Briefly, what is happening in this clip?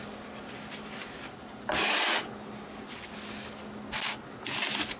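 Wet acrylic paint being scraped and spread across a stretched canvas in about six short, quick strokes.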